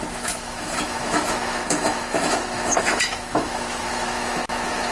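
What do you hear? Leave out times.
Socket ratchet clicking as the fuel tank's bolts are undone, with knocks and clunks of the plastic tank and metal parts being handled.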